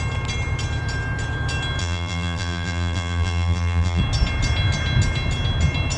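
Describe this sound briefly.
Railroad grade-crossing bell ringing in rapid, evenly spaced strikes. Under it, the low rumble of an approaching freight train grows louder.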